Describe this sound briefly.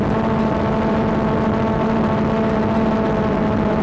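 DJI Phantom 2 quadcopter's motors and propellers whining steadily in flight, picked up by the onboard microphone of the FPV video link, with a haze of wind noise under the hum.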